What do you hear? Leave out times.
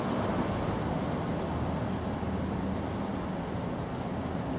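Steady outdoor background noise: a continuous low hum with an even hiss over it and no distinct events.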